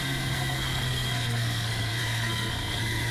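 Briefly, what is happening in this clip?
Formula Ford race car's engine heard from the open cockpit.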